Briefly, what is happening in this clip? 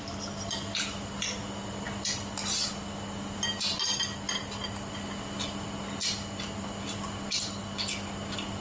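Chopsticks clicking and scraping against ceramic bowls and plates while eating, in short irregular taps, over a steady low hum.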